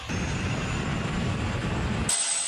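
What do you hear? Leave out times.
Electric ducted fan of an RC jet car running: a loud rushing of air.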